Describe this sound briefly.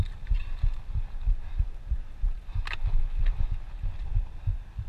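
Wind buffeting an action camera's microphone, heard as a loud, uneven low rumble, with a few light knocks.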